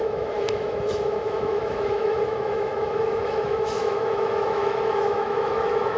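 London Underground train running unseen in the tunnel: a steady whining tone with overtones over a low rumble, swelling in and fading out near the end.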